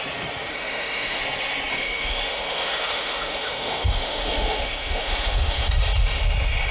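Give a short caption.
Oxy-fuel cutting torch hissing as it cuts a rounded-off wheel nut off a Budd wheel stud.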